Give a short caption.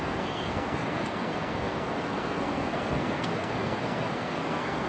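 Steady rushing of river rapids, an even, unbroken noise.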